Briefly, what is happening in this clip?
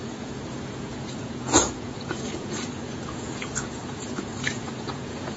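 Fingers mixing soft rice with palak chicken curry on a plate: faint, soft squishes and small scattered clicks.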